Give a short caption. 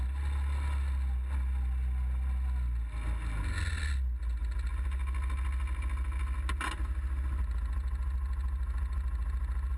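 Off-road vehicle's engine running with a deep, steady rumble.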